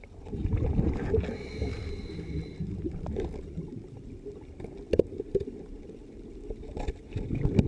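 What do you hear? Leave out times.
Scuba diver breathing through a regulator underwater.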